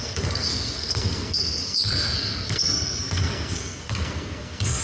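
A basketball being dribbled on a court, bouncing about twice a second, with short high-pitched squeaks of sneakers on the floor.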